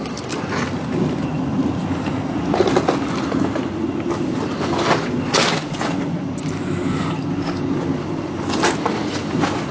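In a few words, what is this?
footsteps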